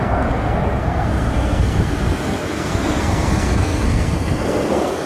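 Steady jet noise from an F/A-18C Hornet's two General Electric F404 turbofans passing at a distance, mixed with wind on the microphone.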